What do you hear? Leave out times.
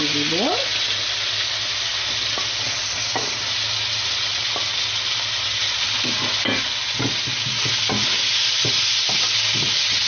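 Food sizzling as it fries in a pan, while a wooden spatula stirs and scrapes against the pan with scattered light knocks.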